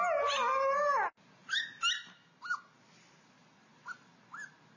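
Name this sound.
dog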